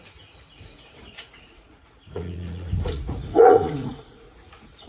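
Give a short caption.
An animal call.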